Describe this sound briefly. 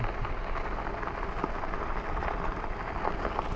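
Lectric e-bike's tyres crunching and rattling over a rocky dirt road, a dense steady run of small clicks over a low rumble.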